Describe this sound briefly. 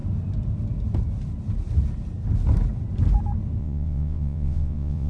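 Car driving slowly, giving a steady low rumble of engine and road noise.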